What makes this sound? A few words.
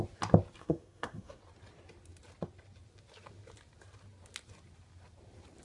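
slime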